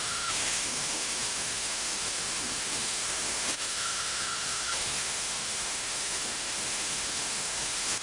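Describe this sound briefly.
CNC plasma cutter torch hissing steadily as its arc cuts slots through sheet metal.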